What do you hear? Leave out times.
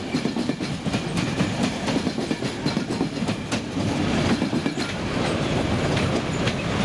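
Trains running past close by.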